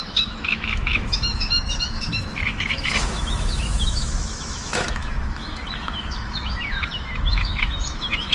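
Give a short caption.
Songbirds singing in a dense chorus of quick, high chirps and trills.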